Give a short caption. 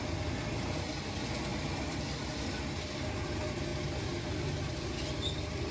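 Engine of a loaded tracked rice-hauling carrier running steadily as it crawls along a dirt track.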